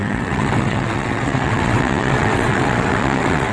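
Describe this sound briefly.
Toyota Hilux pickup engines running steadily under load as one truck tows the other out of deep mud on a tow strap.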